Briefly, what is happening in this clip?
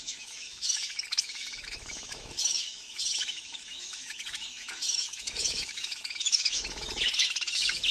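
A caged flock of budgerigars chirping and chattering continuously, many birds at once, with a few low thuds from movement in the cage.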